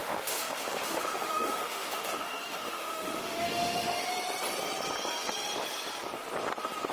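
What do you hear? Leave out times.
Riding a personal electric vehicle on city streets: rough road and wheel noise with many small clicks and knocks, and steady high whines from electric motors that come and go.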